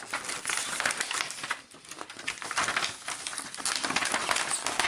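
Thin plastic sheet in a TV backlight panel being handled and lifted, giving dense irregular crackling and clicking, with a brief lull about one and a half seconds in.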